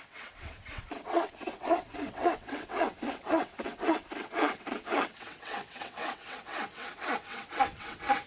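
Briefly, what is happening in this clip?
Metal-framed bow saw cutting through an old wooden plank in quick back-and-forth strokes.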